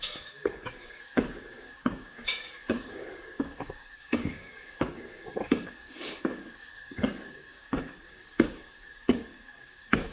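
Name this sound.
footsteps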